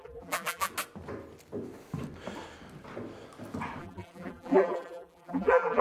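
A young German Shepherd barking in short, repeated outbursts while lunging on its lead: reactive aggression towards another dog.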